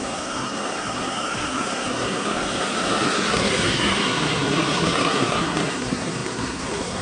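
Steady engine and traffic noise from a motor vehicle, swelling as it passes about halfway through and then easing off.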